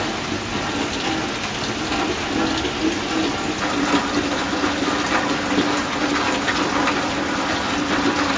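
Steady rain falling, with water pouring and running: a constant wash of noise sprinkled with small drip ticks.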